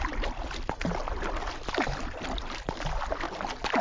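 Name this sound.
paddling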